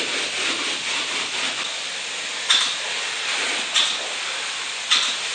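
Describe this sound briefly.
Spray foam gun hissing steadily as it sprays two-part closed-cell polyurethane foam insulation onto a wall.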